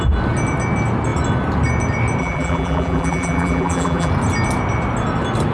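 Wind chimes ringing in scattered, overlapping high tinkling tones, with one brief low thump a little under half a second in.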